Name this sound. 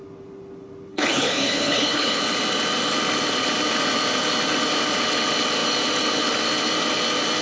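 blender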